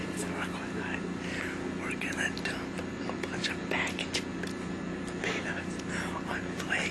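A person whispering close to the microphone in short hissy phrases, over a steady low hum.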